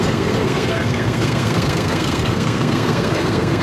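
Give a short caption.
A small ride-on tourist train running, a steady rumble and rattle throughout.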